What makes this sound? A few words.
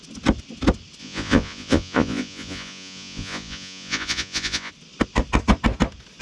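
woodworking tools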